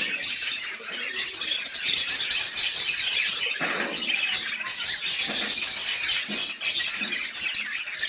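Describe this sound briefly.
Caged budgerigars chattering and warbling, a dense, continuous stream of high chirps and squawks.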